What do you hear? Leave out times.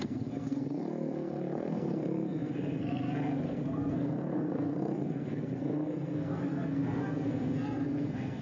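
Several short-track motorcycle engines idling and blipping on a stopped track inside a large hall, with crowd voices mixed in.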